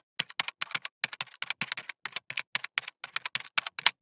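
Rapid keyboard typing: a quick, uneven run of key clicks, about eight or nine a second.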